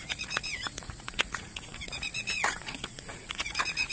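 An animal calling in three short runs of rapid high-pitched notes, the second ending in a long falling slur, over scattered light clicks and taps.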